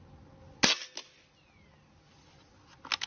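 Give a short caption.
Shroud-suppressed Reximex Zone 5.5 mm (.22) PCP air rifle firing one shot.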